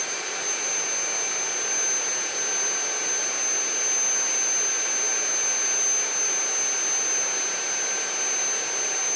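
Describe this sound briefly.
Homemade turbojet built on an HX80 turbocharger and fitted with an afterburner, running with a steady high-pitched turbine whine over a loud exhaust rush.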